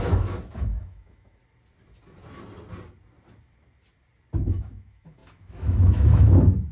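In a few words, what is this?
wooden camper tub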